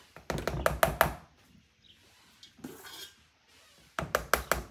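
A measuring cup knocking against the rim of a mixing bowl while whipped cream is scooped and tapped off into it, in two quick runs of knocks, one about half a second in and another about four seconds in.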